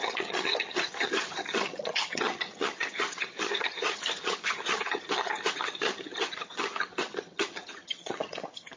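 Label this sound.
eating noodles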